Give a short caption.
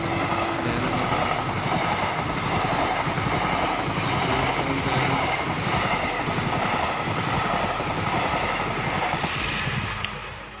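Passenger train coaches rolling past close by, their wheels clattering steadily over the rails.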